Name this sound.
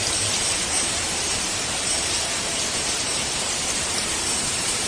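rain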